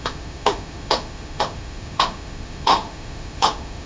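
One person applauding alone with slow, single hand claps, about seven of them, spaced roughly half a second to three-quarters of a second apart.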